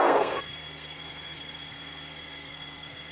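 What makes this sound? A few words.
intercom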